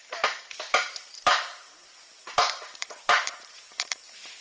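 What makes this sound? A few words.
wood chopping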